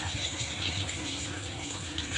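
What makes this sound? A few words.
frying fish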